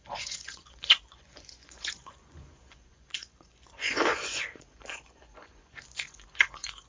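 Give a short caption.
Close-miked chewing and mouth sounds of a person eating mutton curry and rice by hand.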